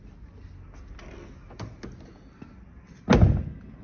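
2016 Range Rover Sport's soft-close car door shutting with one heavy thud about three seconds in, after a few faint clicks.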